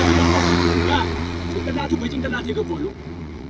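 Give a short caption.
A motor vehicle passing on the road.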